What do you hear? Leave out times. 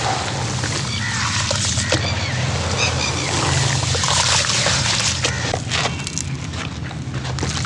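Hands sloshing and swishing through water in a basin, with gritty cement crumbs and chunks crumbling and splashing into the water; the sound comes in uneven surges.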